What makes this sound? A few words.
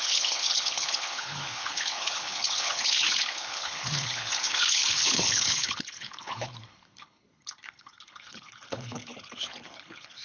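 water tap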